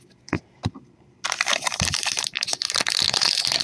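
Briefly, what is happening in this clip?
Foil trading-card pack wrapper crinkling as it is torn open and handled.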